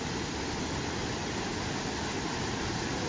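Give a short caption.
A forceful 6 m waterfall plunging into a deep pool, heard up close: a steady, even rush of falling water.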